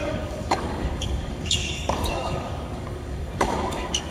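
Tennis ball hit by racquets and bouncing on a hard court during a rally: three sharp pops, the loudest near the end, over the low murmur of a crowd.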